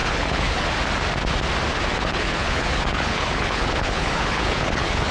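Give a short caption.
Steady hiss with a few faint scattered clicks and pops: the noise floor of an old film soundtrack between narration.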